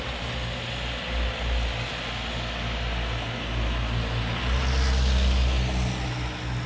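Road traffic on a wet street: a steady low engine rumble, with a car's engine and tyre hiss swelling as it passes about four and a half seconds in.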